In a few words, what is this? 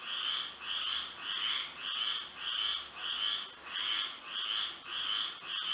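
frog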